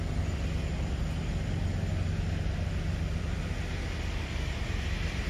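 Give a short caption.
Semi truck's diesel engine idling: a steady, even low rumble.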